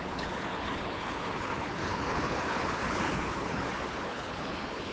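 Ocean surf washing against rocky shoreline, a steady rush that swells a little about two to three seconds in, with some wind on the microphone.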